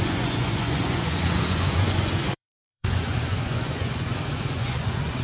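Steady outdoor background noise with a low droning hum. It cuts out completely for about half a second midway, then resumes unchanged.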